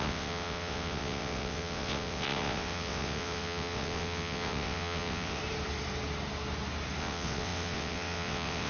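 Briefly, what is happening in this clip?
Diesel engine of a Shantui SD16L crawler bulldozer running steadily under load, with a few sharp metallic clanks and a faint whine that comes and goes.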